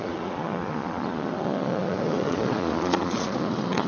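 Steady outdoor road-traffic noise, swelling slightly in the middle as a car goes by, with a few light clicks near the end as a picture book's pages are handled.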